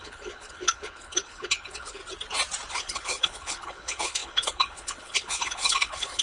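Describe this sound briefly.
Wooden chopsticks clicking and scraping against a glass rice bowl as rice and food are shoveled into the mouth, with chewing.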